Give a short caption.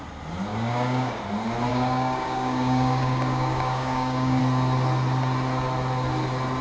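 Quadcopter drone's propellers humming.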